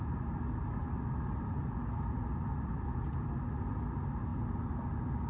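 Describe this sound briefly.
Steady cabin roar of a Boeing 737-8 MAX on approach, heard from a window seat beside its CFM LEAP-1B engine: a deep, even rumble with a couple of held tones running through it.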